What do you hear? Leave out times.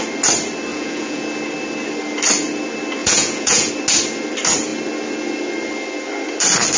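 Stick-welding rod being struck against steel.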